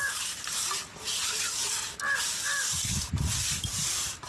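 Hands rubbing and turning wet raw fish steaks in a steel bowl, a steady wet rubbing with a few dull bumps about three seconds in. A bird calls in short repeated notes in the background.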